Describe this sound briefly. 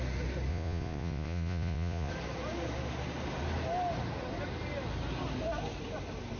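Road traffic: cars and trucks running slowly past with a deep, steady engine rumble.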